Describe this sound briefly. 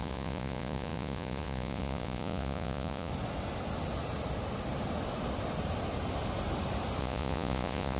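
Muddy floodwater rushing down a stepped concrete spillway and churning into a foamy pool, a steady, unbroken rush of water.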